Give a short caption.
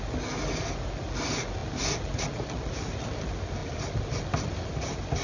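Pencil sketching on drawing paper: faint scratchy strokes, a few longer sweeps.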